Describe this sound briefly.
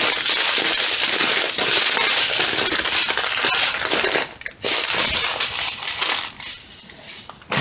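Plastic packaging crinkling and rustling as small bags of diamond-painting drills and the canvas's plastic cover are handled.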